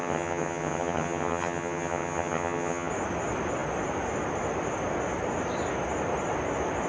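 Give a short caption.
Steady rush of a distant waterfall.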